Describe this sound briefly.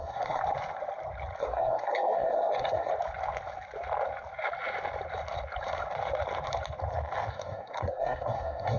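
Muffled water sloshing and gurgling with irregular low knocks, picked up by a GoPro in or at the water.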